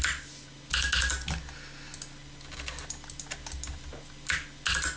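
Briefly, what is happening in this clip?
Computer keyboard keys struck in short irregular bursts of a few clicks each, with pauses between, over a faint steady low hum.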